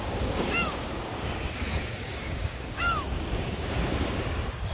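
Small waves breaking and washing up onto a pebbly sand beach, with wind rumbling on the microphone. A short rising-and-falling call sounds twice.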